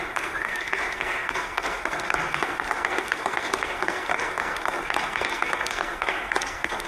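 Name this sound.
audience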